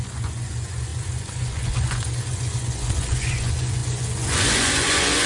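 Pro Mod drag cars' engines idling with a deep, steady rumble. About four and a half seconds in, one revs hard and stays loud, its pitch climbing as the burnout gets under way.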